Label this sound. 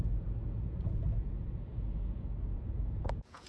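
car interior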